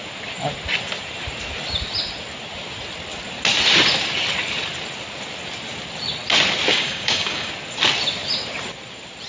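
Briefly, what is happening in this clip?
Leafy cut branches rustling as they are handled, with a few sharp snaps or knocks, four in all.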